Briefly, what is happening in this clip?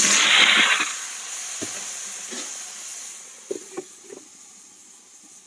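Hot oil in a black iron kadai spitting with scattered pops.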